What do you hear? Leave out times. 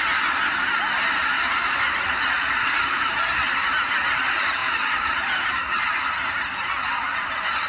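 A large flock of waterfowl calling continuously, with many overlapping calls forming a dense chorus.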